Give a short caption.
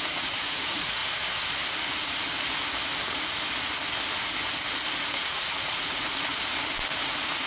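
Oxy-acetylene welding torch hissing steadily with a small flame as it fusion-welds a seam in thin sheet steel, the molten puddle being walked across the joint.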